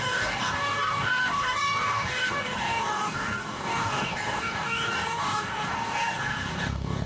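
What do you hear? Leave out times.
Basuri multi-tone telolet air horn on a Wijaya Trans bus playing a fast tune of quick rising and falling notes.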